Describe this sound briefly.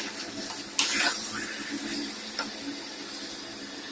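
Sliced onions sizzling in hot ghee in an aluminium pressure cooker while a steel ladle stirs and scrapes the pot.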